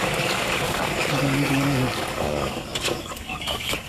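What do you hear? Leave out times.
Water pouring and trickling from a plastic jerrycan into a stainless-steel knapsack sprayer tank, filling it to mix with the herbicide already inside.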